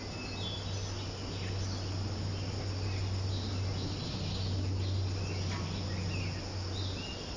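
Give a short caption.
Outdoor ambience: a steady high-pitched drone of insects, with scattered short chirps and a low steady hum underneath.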